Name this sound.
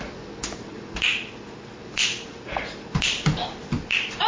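finger snapping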